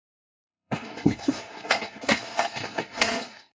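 Sheets of paper being handled and rustled on a craft table, with several light taps and clicks, for about three seconds.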